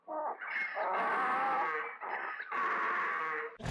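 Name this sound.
donkey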